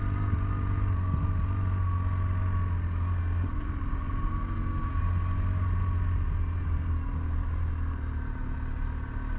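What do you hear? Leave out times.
BMW R1150GS Adventure's boxer-twin engine running at low road speed, heard from the rider's seat, its note steady with small rises and dips in pitch as the throttle changes.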